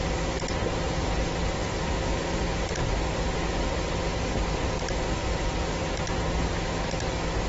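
About five light computer mouse clicks, a second or two apart, each a quick double tick, over a faint steady room hum.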